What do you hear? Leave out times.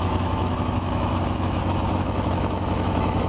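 Case 311-B tractor engine running steadily at a constant speed, on its first run after standing unused for two years.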